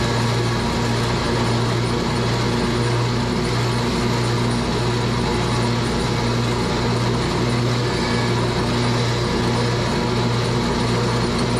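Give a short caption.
Scag Tiger Cat zero-turn mower running steadily while mowing, its engine and cutting deck giving a loud, constant hum with no change in pitch.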